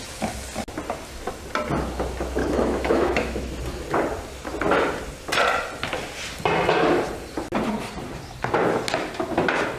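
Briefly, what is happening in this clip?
Chopped green pepper, onion and mushrooms frying in a pan, sizzling, while a wooden spatula stirs them with repeated irregular scrapes against the pan.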